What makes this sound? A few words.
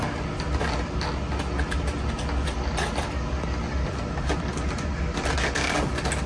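plastic organizer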